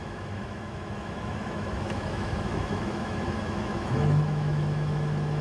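Steady drone of running precision air-conditioning machinery, with a low hum that drops out and comes back with a short rise about four seconds in.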